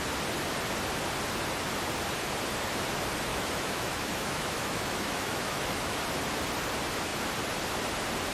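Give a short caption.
Loud, steady hiss of static from an analog FPV video receiver getting no signal from the aircraft's video transmitter.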